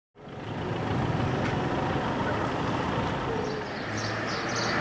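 Steady outdoor ambience of wind and lapping lagoon water, with faint high bird calls in the second half. It comes in just after a moment of silence at the start.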